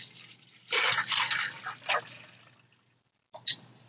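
Water poured from a glass pitcher, heard faintly as a short splash about a second in that trails off, with a light click near the end.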